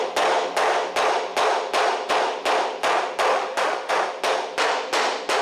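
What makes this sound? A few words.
body hammer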